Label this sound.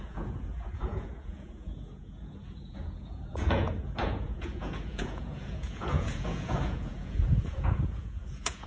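handling noise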